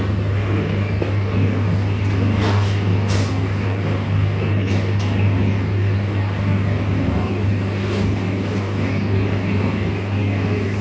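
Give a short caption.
Electric commercial chicken griller running with its skewers turning: a steady low hum, with a few light clicks and knocks.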